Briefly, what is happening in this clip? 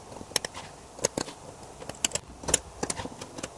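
Craft knife blade trimming small wooden pegs on a handmade wooden gear.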